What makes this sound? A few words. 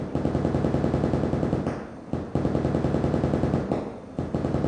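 soundtrack noise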